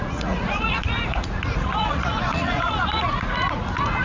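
Distant shouts and calls of rugby players and spectators across the pitch, with scattered sharp clicks.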